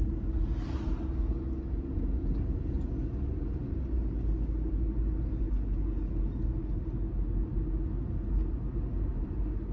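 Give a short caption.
A car driving slowly on city streets: a steady low rumble of engine and tyre noise.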